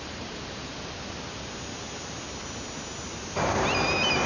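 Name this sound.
wind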